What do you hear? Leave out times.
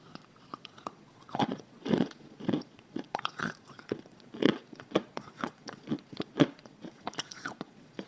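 Close-miked biting and chewing of a dry, crumbly grey block: crisp crunches and crackles with each bite and chew.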